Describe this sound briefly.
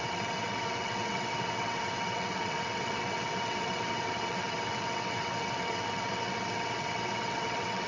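Milling machine spindle driving a gold-coated end mill through a keyway in a round bar: a steady machine whine with a strong high tone over the cutting noise.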